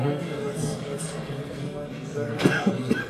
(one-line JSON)
{"title": "Czech Rep., Olomouc, Mariánská 4, St. Wencelas Restaurant", "date": "2011-02-10 17:00:00", "description": "the interior of St. Wencelas Restaurant", "latitude": "49.60", "longitude": "17.26", "altitude": "232", "timezone": "Europe/Prague"}